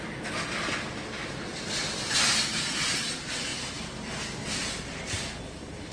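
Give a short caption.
Running noise of a moving passenger train heard inside a sleeper car.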